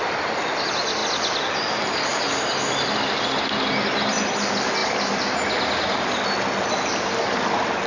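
Steady rushing of the fast-flowing Aare river, with high-pitched chirping over it from about a second in until near the end and a single sharp click near the middle.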